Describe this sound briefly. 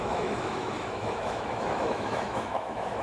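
Osaka Metro 22 series subway train moving along the platform of an underground station, most likely pulling out: a loud, steady rumble of wheels on rail and running gear.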